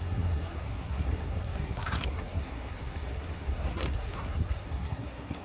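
Wind rumbling on the microphone over the wash of creek water. A few short sharp sounds come about one and a half seconds in and again about three and a half seconds in.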